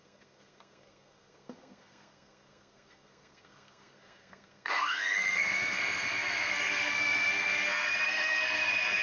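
Electric hand mixer switched on about halfway through. Its motor whines up in pitch and then runs steadily as the beaters whip cream into melted chocolate in a saucepan. Before it starts, a light knock about one and a half seconds in.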